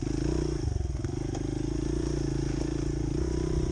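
Honda CRF100F dirt bike's small air-cooled four-stroke single-cylinder engine running under throttle while riding; the note climbs about half a second in, eases near one second, then holds steady.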